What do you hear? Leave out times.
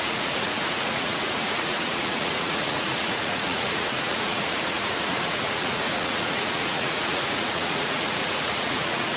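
A steady, even hiss like static, unchanging in level or pitch, with no other sounds in it.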